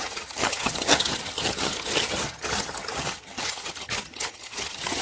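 Clear plastic film packaging crinkling as hands handle it, a dense, irregular crackle.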